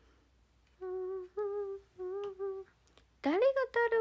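A young woman humming four short, level notes with closed lips; near the end her voice slides upward into a louder held tone.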